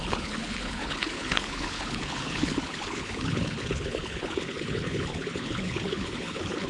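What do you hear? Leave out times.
Running water of a stream, a steady rushing flow.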